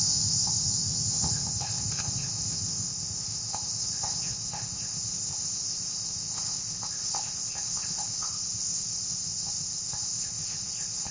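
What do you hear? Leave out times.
Steady, high-pitched chorus of insects that does not let up, with scattered short bird chirps and a low steady hum beneath.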